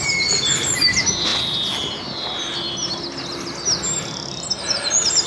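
Small birds chirping and singing: quick, high chirps with one longer falling whistle about a second in. A faint steady low hum sits underneath in the second half.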